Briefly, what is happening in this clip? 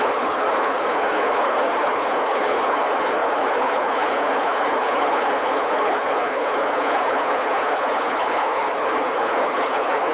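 Jet airliner cabin noise during the climb after takeoff: a steady rush of engines and airflow with a steady hum running through it.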